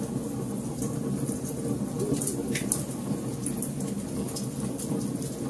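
Wood fire crackling: irregular sharp snaps and pops from the burning logs, several a second, over a steady low rumble.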